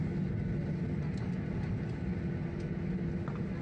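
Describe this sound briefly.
Cabin noise of a Boeing 737-800 rolling out on the runway just after landing: a steady deep rumble from the engines and wheels, with a constant low hum running through it.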